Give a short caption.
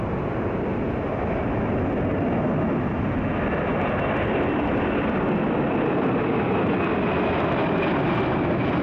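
Twin turbofan engines of a Delta Boeing 767 at takeoff thrust.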